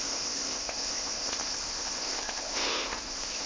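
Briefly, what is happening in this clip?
Insects trilling steadily in a high, unbroken drone.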